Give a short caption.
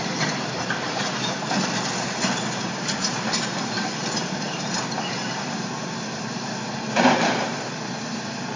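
Hydraulic demolition excavators working: a steady diesel engine drone with knocks and clatters of the bucket and rubble.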